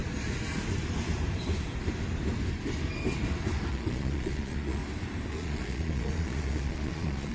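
Freight train of covered hopper cars rolling past, the wheels on the rails making a steady rumble, with a short faint high squeal about three seconds in.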